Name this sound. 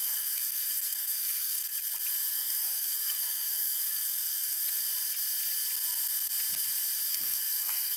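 hiss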